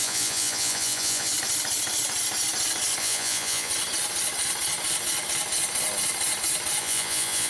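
Small homemade steam engine running steadily, a fast even beat over a constant steam hiss.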